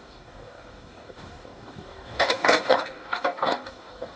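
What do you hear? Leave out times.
New Holland backhoe loader's diesel engine running low and steady while its bucket tears at a large tree stump and its roots.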